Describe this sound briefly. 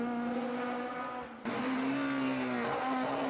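Fiat 127 race cars' small four-cylinder engines driven hard, the note climbing with revs and dropping at each gear change, in a few clips cut together.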